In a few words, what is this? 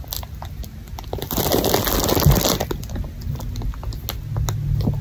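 packaging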